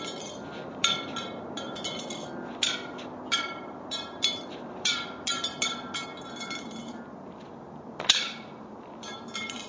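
A titanium Apple Card repeatedly striking the asphalt: about fifteen sharp metallic clinks at irregular intervals, each ringing briefly at the same pitch, as the card is deliberately knocked about on the road.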